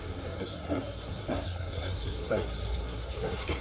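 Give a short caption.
Chickens clucking in the background over a steady low rumble, with scattered light clicks and taps.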